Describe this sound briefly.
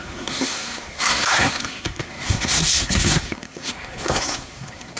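Paper and thin card rustling and sliding as an LP's paper inner sleeves, jacket and printed insert are handled, in irregular bursts.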